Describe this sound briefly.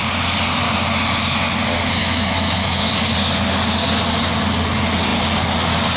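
Cessna Grand Caravan's single turboprop engine and propeller running at taxi power as the plane taxis past, a steady low propeller drone.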